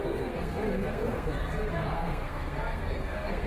自由黃昏市場, Kaohsiung City - Walking through the market
Walking through the market
Sony PCM D50+ Soundman OKM II